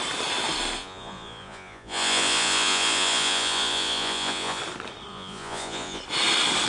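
Breath rushing into the valve of a Klymit Pillow X inflatable camping pillow as it is blown up by mouth: three long blows, with short pauses between them to draw breath.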